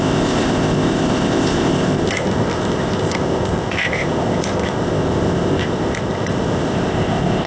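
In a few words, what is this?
eggshell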